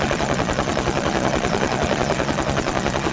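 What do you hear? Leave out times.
Bell UH-1H Iroquois 'Huey' helicopter running steadily: the rapid, regular beat of its two-bladed main rotor over the steady whine of its Lycoming T53 turboshaft.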